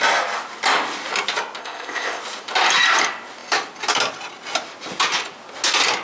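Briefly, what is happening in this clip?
A wire coat hanger scraping, rubbing and knocking against the top edge of a wooden garage door and the 1x4 board screwed along it, worked in from outside in an attempt to hook the opener's emergency release.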